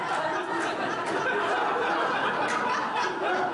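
Audience laughing and chuckling, mixed with murmured chatter.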